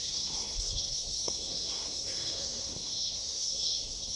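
A steady, high-pitched chorus of insects, with a low rumble underneath.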